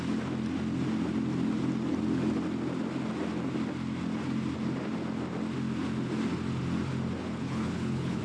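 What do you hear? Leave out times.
Fast passenger ferry Queen Star 8 cruising past, its engines droning steadily in a stack of low tones over the rushing of its bow wave and wake.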